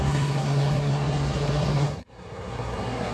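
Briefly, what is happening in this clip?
Small gasoline engine of a wood chipper running steadily at full throttle, with short crackling bursts now and then as branches are fed in and chipped.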